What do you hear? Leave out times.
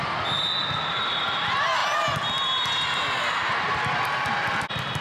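Din of a busy indoor volleyball hall: many voices of players and spectators, with volleyballs being hit and bouncing on the courts as sharp slaps scattered throughout.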